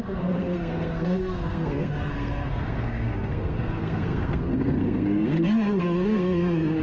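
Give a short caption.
Yamaha YZ125's 125cc single-cylinder two-stroke engine being ridden hard, its pitch rising and falling on and off the throttle.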